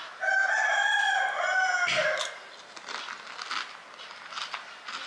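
A rooster crowing once, a pitched call of about two seconds starting just under half a second in. A sharp crack comes near the end of the crow, followed by faint small clicks.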